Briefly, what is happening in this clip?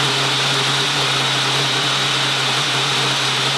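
Ninja Mega Kitchen System's 1500-watt blender motor running on the single-serve program, blending a banana, milk, almonds and chocolate chips into a smoothie in the single-serve cup.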